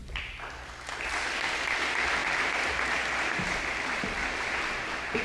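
Applause from a small audience, building about half a second in and easing off near the end.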